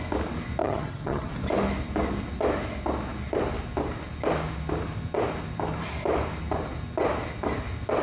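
Feet landing rhythmically on a rubber gym floor during jumping jacks, a short thud about twice a second, steady throughout.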